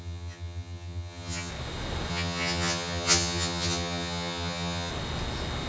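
Socket ratchet on an extension clicking in short runs as it is worked to loosen a spark plug. The clicks come a few at a time, starting about a second in, with the loudest one about three seconds in. A low steady rumble comes up at the same point.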